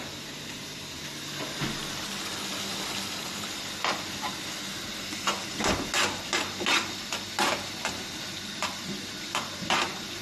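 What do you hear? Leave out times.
Pots and dishes being handled: a run of separate knocks and clatters.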